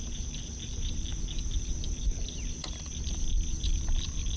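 Insects buzzing steadily in a high, even tone over a low outdoor rumble, with one sharp click a little under three seconds in.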